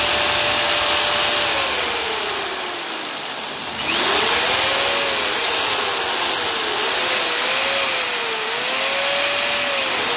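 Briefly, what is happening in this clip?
Corded electric drill and jigsaw running together off a portable power station.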